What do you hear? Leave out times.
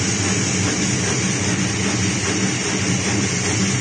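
Water-cooled diamond wire saw cutting a marble block: a steady machine hum and drone with a constant high hiss from the running wire and its water spray.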